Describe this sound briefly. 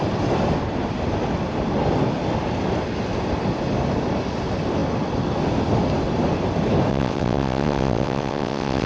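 Car driving along a paved road.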